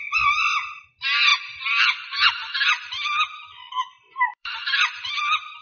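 Monkey calls: a run of rapid, high-pitched chattering calls repeated over and over, broken by short pauses about a second in and again past four seconds.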